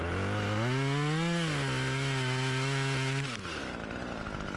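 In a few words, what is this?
chainsaw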